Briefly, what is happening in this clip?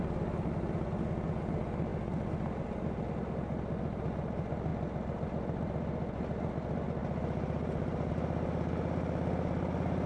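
1943 Harley-Davidson WLC's 45-cubic-inch flathead V-twin engine running under way on the road.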